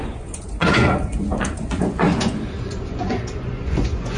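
Cookware being handled: a louder knock about a second in, then a few lighter knocks and clatters of metal pots.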